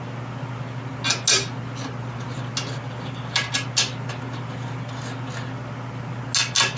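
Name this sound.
bolts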